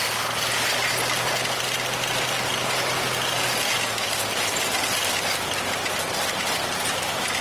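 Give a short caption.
A vehicle driving on a gravel dirt road, heard from inside the cab.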